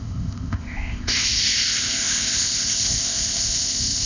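Green Batman fidget spinner set spinning about one and a half seconds in, then a steady whirring rush from its bearing, a spinner that makes a lot of noise.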